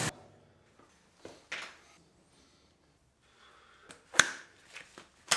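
Water rushing into a plastic backpack sprayer tank from a tap cuts off abruptly just after the start. A few light knocks follow, then two sharp clacks about four and five and a half seconds in, as plastic chemical bottles are set down beside the sprayer.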